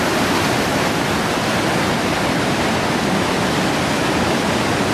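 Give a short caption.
Rushing whitewater of river rapids.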